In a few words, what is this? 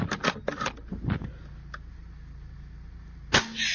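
bang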